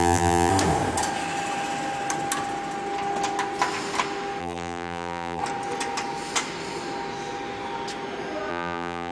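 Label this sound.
membrane press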